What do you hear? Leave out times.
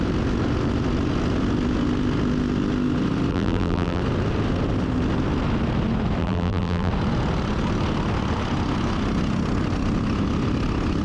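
Briggs & Stratton four-stroke racing kart engine running hard on track, a continuous buzzing note whose pitch rises and falls slowly with the throttle through the laps.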